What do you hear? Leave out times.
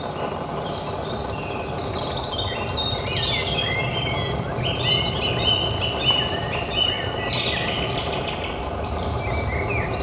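Several songbirds singing and calling over one another, with chirps, warbles and fast trills, over a steady low background hum.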